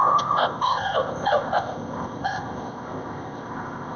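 A puppy whimpering: one held high whine, then several short whines that fall in pitch, all within the first two seconds.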